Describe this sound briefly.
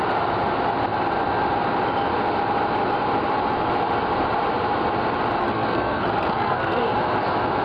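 A 1997 Orion V transit bus's turbocharged Detroit Diesel Series 50 inline-four diesel and Allison B400R automatic transmission running steadily under way, with a steady whine in the sound. The uploader says the turbocharger is slightly overblown.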